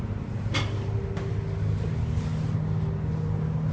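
Schindler 300A hydraulic elevator car in motion: a steady low hum inside the cab, with a single sharp click a little under a second in.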